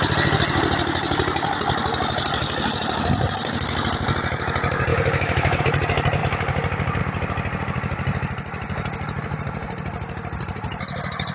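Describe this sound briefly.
Single-cylinder diesel engine of a công nông farm truck running steadily under load as it hauls a heavy pile of corn stalks across soft ploughed ground.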